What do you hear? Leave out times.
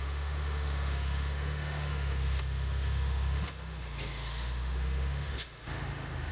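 Engine of an old Massey Ferguson MF-40 tractor-loader-backhoe running as the machine works dirt with its front loader bucket; the engine note swells and eases, with occasional knocks and clanks.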